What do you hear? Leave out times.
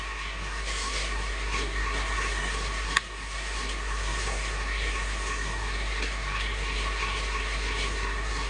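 A machine running with a steady hum and a constant thin whine. A few light metal clicks and knocks from stainless-steel centrifuge bowl parts being handled.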